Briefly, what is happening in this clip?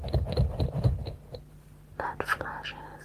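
Long fingernails tapping and squeezing a bead-filled squishy ball held close to the microphone: many sharp nail clicks over soft rustling.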